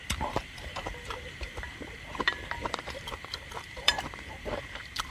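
Wooden chopsticks clicking and scraping against a stainless-steel bowl, with chewing of hot-pot beef: many short, irregular clicks over a faint steady high tone.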